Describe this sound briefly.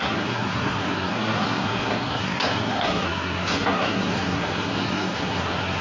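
Hitachi Zaxis excavator's diesel engine running steadily, with a dozen or so sharp clanks and knocks scattered through it as the machine is loaded onto a steel flatbed truck deck.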